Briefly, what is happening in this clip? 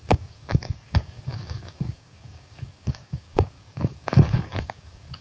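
Irregular clicks, knocks and short scuffs with low thumps: handling and movement noise from someone carrying a handheld camera through a room floored with broken tile.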